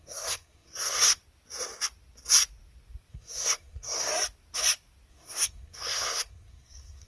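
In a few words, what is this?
palette knife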